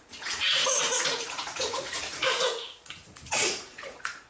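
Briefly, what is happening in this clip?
A baby splashing bath water with its hands in repeated bursts, laughing along with the splashes.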